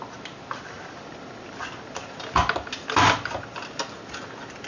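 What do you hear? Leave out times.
A hard-plastic radio earmuff cup and its battery compartment being handled and pressed, the battery contacts flexed to chase an intermittent power loss. Faint rubbing first.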